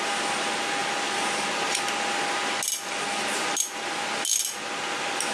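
A few short, sharp metallic clicks and clinks as a chrome vanadium steel impact socket and a ratchet wrench are handled, the loudest three coming close together from about two and a half seconds in, over a steady faint hiss.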